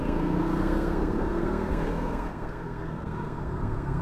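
KTM Duke motorcycle engine accelerating under way, its pitch rising steadily for about two and a half seconds, then levelling off.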